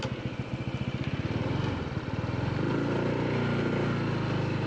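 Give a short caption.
Honda ADV160 scooter's single-cylinder four-stroke engine running while under way, heard from the handlebars.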